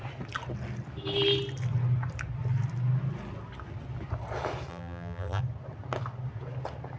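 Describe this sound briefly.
A man chewing and biting a meal of rice and chicken curry eaten by hand.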